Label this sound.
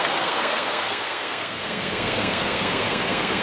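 stream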